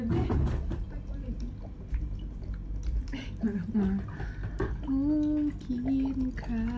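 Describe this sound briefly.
Water being poured into a pot for boiling, with clatter and knocks of kitchenware being handled, amid low voices.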